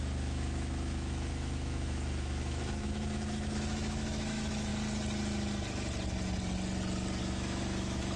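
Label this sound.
boat engine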